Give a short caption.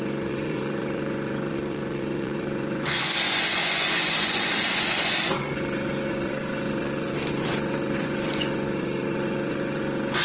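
Pressure washer running with a steady motor hum, and the high-pressure water jet hissing loudly against metal gears.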